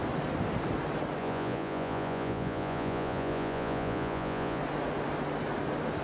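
Steady rushing noise, with a low steady hum underneath and one brief high click just after the start.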